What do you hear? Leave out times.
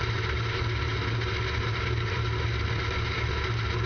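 Oil-burning R class Hudson steam locomotive running at speed, heard from a camera on top of its boiler: a loud, unbroken rush of wind and exhaust with a deep rumble beneath and a few steady whistling tones, no separate exhaust beats.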